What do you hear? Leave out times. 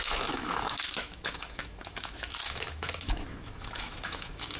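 Crinkling and rustling of a foil trading-card pack and its cards being handled, with many irregular small clicks and crackles.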